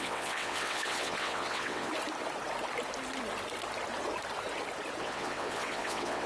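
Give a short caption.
Shallow stream running over stones.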